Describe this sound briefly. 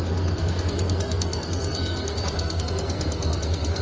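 Diesel locomotive engine running steadily with a deep, even drone.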